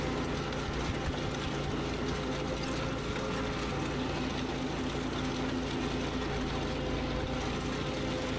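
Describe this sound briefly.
Zero-turn mower engine running steadily at an unchanging pitch while the mower drives a dethatcher attachment across the lawn, heard up close from the machine.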